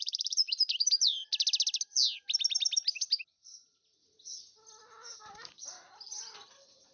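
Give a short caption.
European goldfinch singing in four bursts of fast, high twittering trills and buzzy notes, with short pauses between the phrases.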